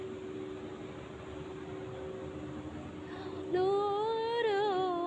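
Street traffic noise with a steady low hum. About three and a half seconds in, a loud pitched tone starts and wavers up and down in pitch for nearly two seconds before stopping.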